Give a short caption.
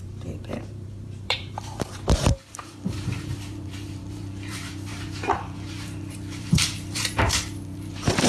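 Milk being poured into the bowl of a Bimby (Thermomix) food processor as it weighs 500 g for béchamel.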